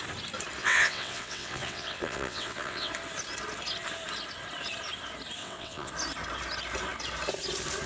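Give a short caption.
A flock of house crows cawing at intervals.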